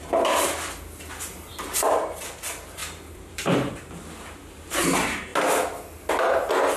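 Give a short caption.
Steel drywall knife scraping joint compound out of a mud pan and drawing it across drywall, over and over: short sharp scrapes and clacks.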